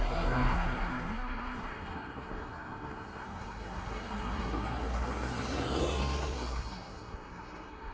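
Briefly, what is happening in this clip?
Road traffic passing over the level crossing.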